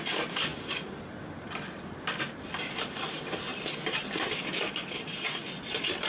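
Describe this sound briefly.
Cardstock being folded by hand and its creases burnished with a bone folder on a cutting mat: irregular paper rustles and scrapes with sharp light taps, in clusters with quieter gaps between.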